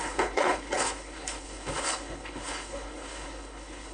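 Plastic screw cap being twisted down onto a homebrew beer barrel: a series of short plastic scrapes and clicks that thin out after about two and a half seconds.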